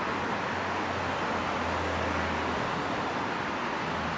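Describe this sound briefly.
Steady road traffic noise.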